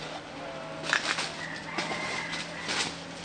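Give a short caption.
Footsteps crunching through dry leaf litter and undergrowth, with sharp cracks and snaps of twigs.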